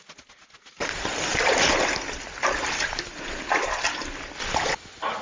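Barefoot footsteps wading through shallow muddy water, splashing about once a second over running water noise, starting abruptly about half a second in.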